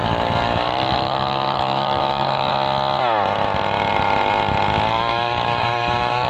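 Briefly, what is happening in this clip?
Stihl MS 250 two-stroke chainsaw running at high revs under load while ripping a log lengthwise along the grain. The engine runs steadily.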